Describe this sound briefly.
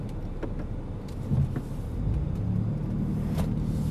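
Lincoln Nautilus SUV heard from inside the cabin as it pulls away and gathers speed: a low engine and road hum that grows steadily louder.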